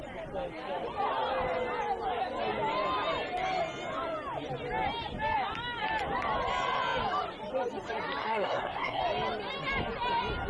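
Many high-pitched voices shouting and calling over one another, with no clear words, from players and spectators at a girls' lacrosse game. A couple of sharp clicks come about six seconds in.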